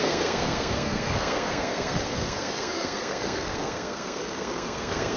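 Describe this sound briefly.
Small sea waves breaking and washing up on a sandy beach.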